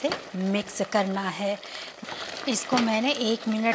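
A woman talking, with wet stirring and bubbling underneath as thick, simmering mustard greens are churned and mashed with a wooden churner in a metal pot.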